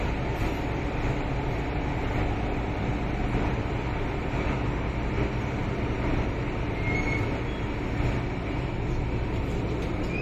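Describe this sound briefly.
Inside a moving Hong Kong MTR Island Line M-Train car.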